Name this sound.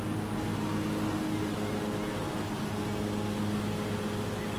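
machine hum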